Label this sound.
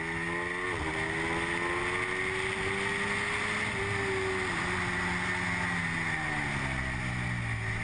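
motorcycle engine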